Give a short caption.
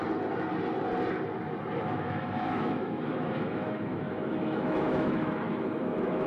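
DJI Mavic Mini drone's propellers running with a loud, steady whine.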